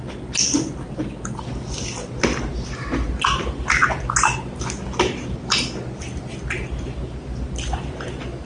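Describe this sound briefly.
Close-up eating sounds: irregular wet clicks and squelches of fingers mixing and gathering rice with dal and beef curry on a plate, along with chewing.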